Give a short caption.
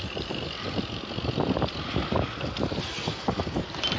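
Wind buffeting the microphone over the rumble of bicycle tyres rolling on an asphalt path, with many small knocks and rattles from the moving bike.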